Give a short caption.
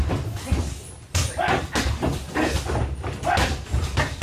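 Punches and kicks landing on handheld Thai pads and kick pads.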